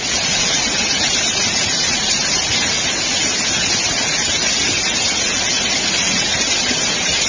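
Fast-flowing floodwater rushing through a flooded wadi: a loud, steady rush of water that starts a moment in, after a brief silence.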